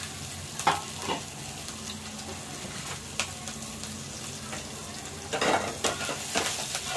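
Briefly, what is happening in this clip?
Green chillies and whole spices (cumin and crushed coriander seeds) sizzling in hot mustard oil in an aluminium kadai, a tempering, with a steady hiss and a few sharp clicks.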